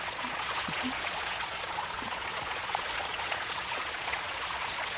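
A steady, even rushing noise like running water, with no other clear sound.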